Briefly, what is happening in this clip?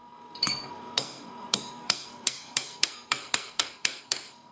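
A hammer tapping a driver tube to seat the upper bearings on a Gorton 9J milling machine spindle shaft. A few single metallic taps come first.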